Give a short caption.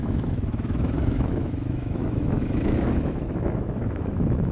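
Dirt bike engine running under constantly changing throttle on a trail ride, its pitch rising and falling again and again. It is heard from the rider's helmet.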